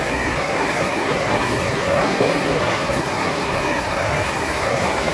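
A South Western Railway passenger train passing close by a station platform: a loud, steady rumble and rush of wheels on rail.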